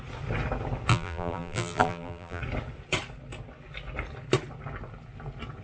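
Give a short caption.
Slotted metal spatula pushing nettle leaves down into a stainless steel pot of boiling water, clinking sharply against the pot several times over a steady low bubbling rumble.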